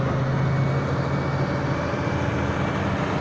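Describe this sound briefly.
Claas Ares 656 RZ tractor's diesel engine running at a steady speed, a constant even hum.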